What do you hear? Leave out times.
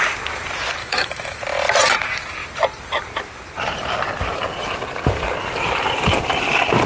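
Stainless steel box pot and paper wrapping being handled as a cake is lifted out onto a plate, giving a few light metal clinks and knocks with paper rustling.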